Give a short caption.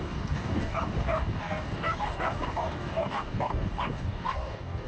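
Samoyeds barking and yipping in play: a rapid, excited run of short high-pitched calls, one after another, with a steady low rumble beneath.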